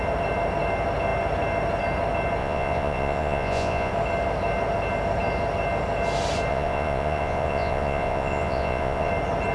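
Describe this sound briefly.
CN diesel locomotives standing and idling: a steady low engine rumble under a constant multi-tone whine. A few short sharp clicks break in.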